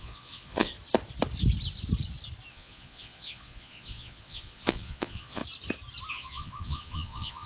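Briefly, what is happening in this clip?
Small birds chirping in short high calls, mixed with scattered sharp taps and knocks from handwork with earth and turf, and a low rumble that swells now and then.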